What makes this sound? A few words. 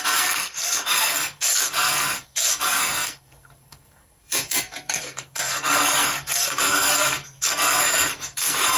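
chainsaw file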